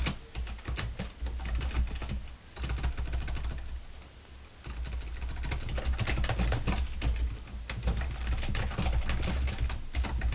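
Typing on a computer keyboard: rapid key clicks, thinning out to a brief lull about halfway, then a steady run of typing again.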